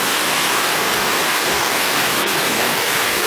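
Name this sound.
rain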